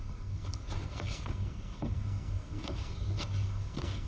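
Kitchen knife dicing vegetables on a chopping board: a slow, uneven series of knocks as the blade hits the board, over a steady low hum.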